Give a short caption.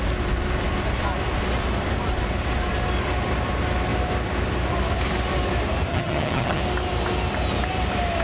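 Steady low rumble of idling fire engines, with indistinct voices in the background.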